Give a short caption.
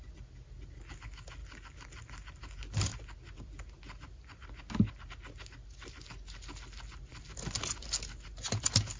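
Guinea pig chewing and tearing corn husk and silk: a steady run of small crunching clicks.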